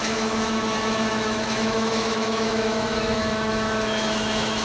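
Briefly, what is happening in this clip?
Large mobile crane's diesel engine running at a steady speed: a constant hum whose pitch does not change.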